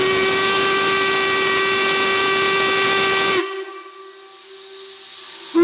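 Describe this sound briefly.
An antique railroad steam whistle on a steam manifold, blown in about five long blasts separated by short pauses. Each blast opens with a quick wobble in pitch, and a steam hiss runs under the whistle.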